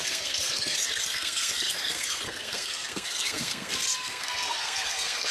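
A squealing tone that slides slowly down and back up in pitch several times, over a loud, dense wash of noise like crowd hubbub.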